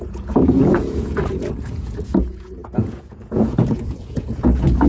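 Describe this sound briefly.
Gill net being hauled by hand into a small fishing boat: irregular knocks and thuds against the hull and rustling of the net, over a low steady rumble.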